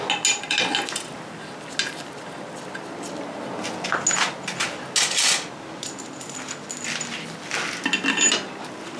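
Loose steel hardware clinking and rattling in three bunches of light metallic clicks, some with a short ring, as a Model T engine's cylinder head is being bolted down.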